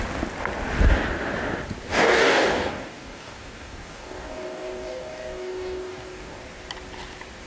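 Rustling and small knocks of handling by a crouching angler, with a louder swish about two seconds in. Later a faint steady tone with several pitches sounds for about two seconds.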